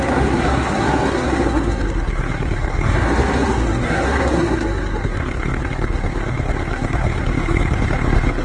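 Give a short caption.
2004 New Holland TN90F tractor's turbo diesel engine idling steadily.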